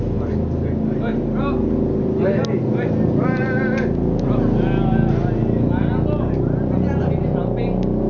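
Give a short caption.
A group of young people chatting casually, their voices coming and going, over a steady low hum.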